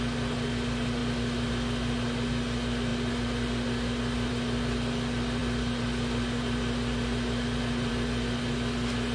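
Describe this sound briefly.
A steady machine hum with one strong constant tone, unchanging in level throughout.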